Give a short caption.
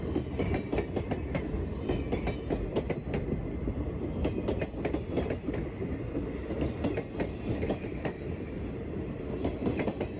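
Slow-moving train rolling past at close range, mostly freight cars and old passenger coaches: a steady rumble with wheels clicking and clunking over rail joints, and a faint wheel squeal.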